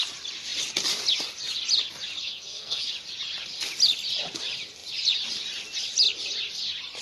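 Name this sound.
goat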